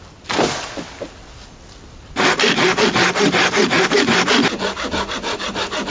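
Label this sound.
saw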